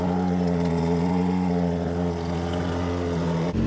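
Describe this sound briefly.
Yamaha WaveRunner engine idling steadily while fresh water from a garden hose is flushed through its cooling system.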